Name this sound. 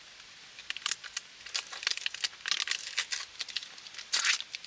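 plastic packaging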